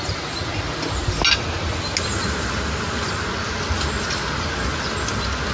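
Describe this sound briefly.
Steady low outdoor rumble.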